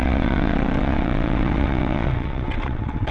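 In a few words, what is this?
motorcycle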